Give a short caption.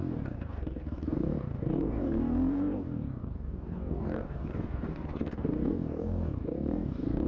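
KTM 500 EXC's single-cylinder four-stroke engine being ridden hard around a dirt track, heard close from the rider. Its pitch climbs and drops again and again as the throttle is opened and closed and the gears are changed.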